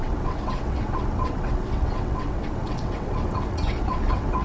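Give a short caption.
Wooden pestle and spoon tapping and scraping lightly against a mortar while tossing shredded papaya salad: faint, irregular light clicks.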